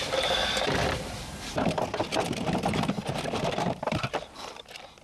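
Clicks, knocks and scrapes of a plastic fuel pump assembly being worked loose and lifted out through the fuel tank's access hatch. One sharp knock comes about a second in, then a run of uneven clicks and scrapes, which die down near the end.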